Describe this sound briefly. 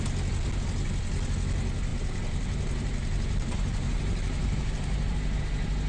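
A motor vehicle's engine running steadily and loudly, heard from on board while travelling along a dirt road.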